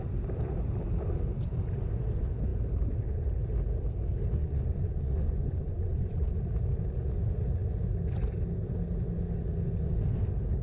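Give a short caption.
Steady low rumble of wind on the microphone and road noise from a bicycle riding along, with a few faint clicks.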